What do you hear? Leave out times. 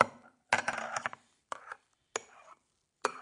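Spoon stirring coffee in a mug: irregular runs of clinking and scraping against the mug's sides, with short pauses between them.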